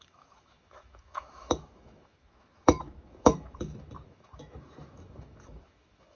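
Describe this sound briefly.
Close-up chewing of a mouthful of salad, lettuce and olive, with crunching in uneven spells and five sharp clicks spread through.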